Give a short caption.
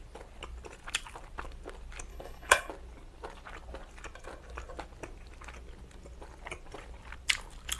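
Close-miked eating sounds: a person chewing and slurping thick Chinese glass noodles from a spicy seafood soup. Sharp wet mouth clicks run throughout.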